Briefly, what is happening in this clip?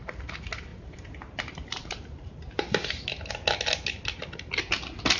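Nescafé Original stick sachet of instant coffee crinkling as it is flicked, torn open and emptied into a glass.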